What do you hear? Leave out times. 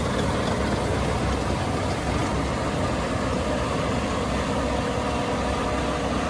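Case IH 8260 Axial-Flow combine running steadily, a continuous diesel engine and machinery hum with steady tones in it.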